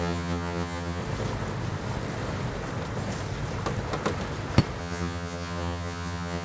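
Steady rain falling, with a few light clinks of a metal spoon against an enamel mug about three and a half to four and a half seconds in and once more near the end.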